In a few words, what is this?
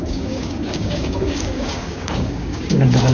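pigeon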